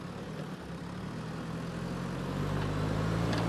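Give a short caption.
JCB 3DX backhoe loader's diesel engine running steadily as the machine grades soil with its front bucket.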